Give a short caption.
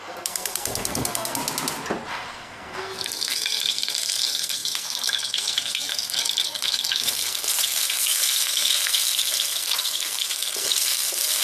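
Green beans, carrots and shallots sizzling in hot oil in a wok, with small clicks and scrapes of the spatula as they are stirred.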